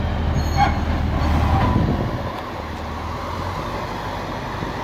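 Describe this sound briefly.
Terex AC 1000-9 all-terrain crane driving, its diesel engine running with the rumble swelling and easing.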